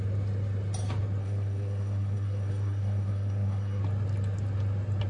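A steady low hum with an even rushing noise under it, over a pan of mutton stew simmering on the hob, with a brief clink about half a second in.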